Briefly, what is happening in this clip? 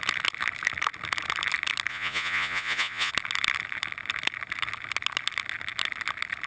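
Quad bike (ATV) riding over rough, grassy ground.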